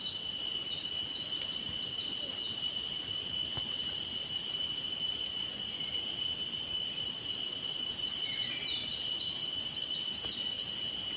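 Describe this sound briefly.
Steady chorus of singing insects: several high-pitched continuous trills layered together, unbroken throughout, with a few faint short chirps now and then.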